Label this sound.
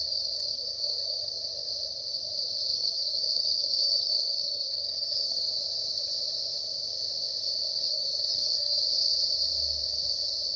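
insects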